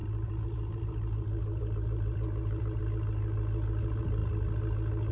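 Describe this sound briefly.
Dodge Scat Pack's 392 HEMI V8, fitted with a Hellcat airbox, idling steadily at an even pitch.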